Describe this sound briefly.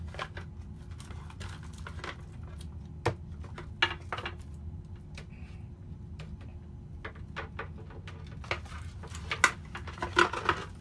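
A cardboard box and its packed contents being handled during unboxing.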